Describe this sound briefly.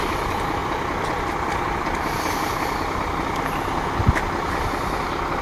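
A heavy diesel truck idling steadily.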